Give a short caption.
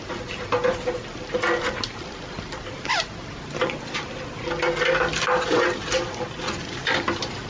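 Irregular clicks, taps and light knocks, with scuffing, as a Dell Optiplex 5050 SFF motherboard and its steel chassis are handled with gloved hands.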